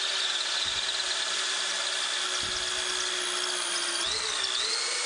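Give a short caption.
Power drill running a 2 5/8-inch hole saw through a wooden 2x4 stud, enlarging an existing hole.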